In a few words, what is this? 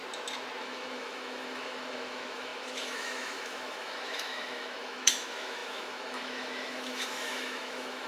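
differential carrier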